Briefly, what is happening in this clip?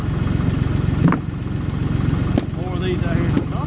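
A John Deere tractor's engine idling steadily.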